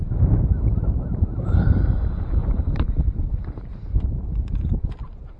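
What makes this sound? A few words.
wind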